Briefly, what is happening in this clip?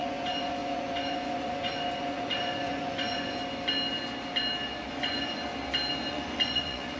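Amtrak AEM-7 electric locomotive and its passenger cars rolling slowly past. It starts with a steady electric hum.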